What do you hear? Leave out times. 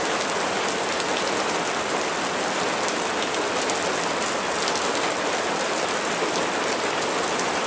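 Steady rain falling, an even hiss with faint scattered ticks of individual drops.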